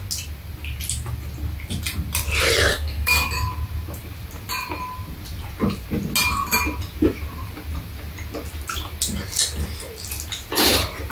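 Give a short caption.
Metal spoons and chopsticks clinking and scraping against ceramic bowls during a meal of soup and rice, in irregular light taps.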